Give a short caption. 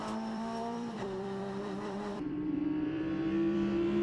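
Race car engine heard from inside the car, its revs rising and falling.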